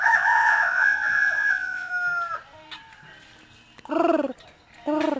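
A rooster crows once, a long held call of about two and a half seconds that sags lower at the end. About three and a half seconds in come two short, lower calls that rise and fall.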